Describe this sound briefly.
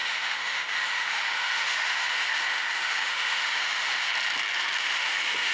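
Motorised Chuggington Chuzzle toy train running around its plastic track, its small motor and gears making a steady whirring clatter.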